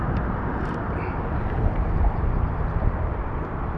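Steady outdoor background noise with a low rumble and a faint hum, with a single sharp click near the end.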